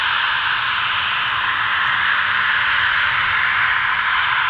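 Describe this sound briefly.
Bombardier Global 6000's twin Rolls-Royce BR710 turbofans running at taxi power: a steady jet whine and hiss over a low rumble.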